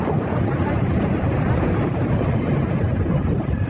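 Motorcycle riding at road speed: wind rushing steadily over the phone's microphone, with the bike's engine running underneath.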